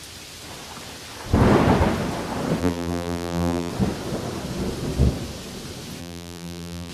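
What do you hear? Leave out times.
Steady rain hiss.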